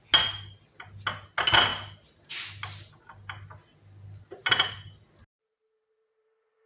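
Metal fork clinking and scraping against a ceramic plate while mashing a banana: a few sharp clinks with softer scrapes between. The sound cuts off to silence about five seconds in.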